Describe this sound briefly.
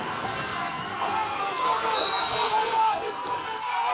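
Spectators at a youth football game shouting and cheering, many voices at once. After a cut, quieter scattered shouting from the sideline.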